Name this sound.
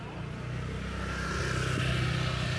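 motor vehicle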